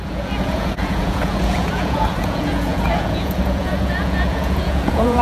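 City street ambience: a steady low traffic rumble with scattered voices of passers-by. Near the end a woman starts speaking close by.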